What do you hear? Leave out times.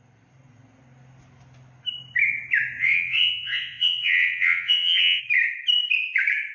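Yellow-vented bulbul (trucukan) singing three phrases, each a quick run of repeated falling notes.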